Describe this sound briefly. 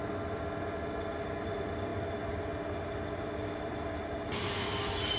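Metal lathe running steadily with a hum from its motor and gearing.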